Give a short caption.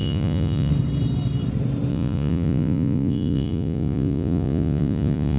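A procession of motorcycles riding past one after another, their engines running steadily with some revving that rises and falls in pitch. A few short horn toots sound along the way.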